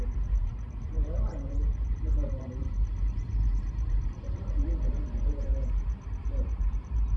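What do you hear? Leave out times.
Steady low rumble of a slow-moving diesel train during shunting, with voices talking over it throughout.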